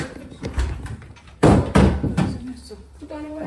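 Front door of a house being opened, with a sharp thump a little under one and a half seconds in, amid short bursts of voices.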